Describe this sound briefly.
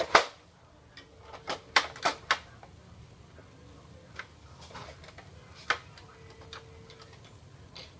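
Sharp plastic clicks and knocks as an Epson L210 inkjet printer's plastic housing is pried apart with a screwdriver.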